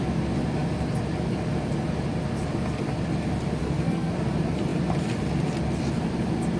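Steady low rumble of a moving train heard from inside the passenger car, wheels running on the rails at speed under a constant hum, with a few faint light ticks.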